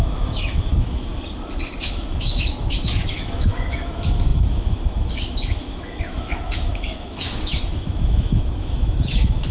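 Caged budgerigars chirping and squawking in short, scattered calls, several in quick clusters, over a steady low background rumble.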